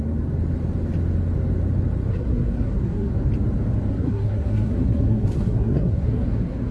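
Steady low rumble of engine and tyres heard from inside a moving car's cabin, with a few faint ticks.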